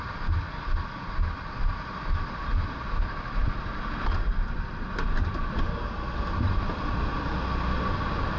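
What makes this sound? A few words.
footsteps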